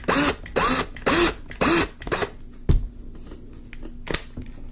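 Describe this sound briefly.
Power drill drilling into the metal post of a Hot Wheels diecast base, deepening the pilot hole.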